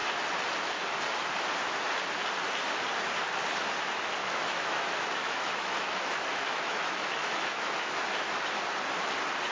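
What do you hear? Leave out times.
Large hall audience applauding steadily and at length, a sustained ovation welcoming a guest speaker.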